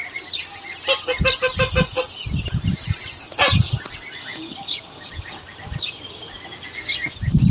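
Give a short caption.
Young geese peeping in short high calls.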